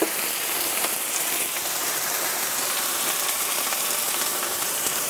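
Chopped onion sizzling steadily on a hot clay comal, with two light knocks right at the start.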